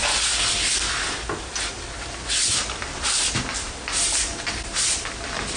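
Hand rubbing and pressing a drywall corner bead into wet joint compound, a series of short swishing strokes as the bead is smoothed down and the mud pushed out.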